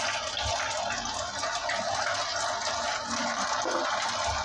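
Pumpkin-leaf pakoras deep-frying in hot oil in a wok: a steady sizzle with a few small crackles.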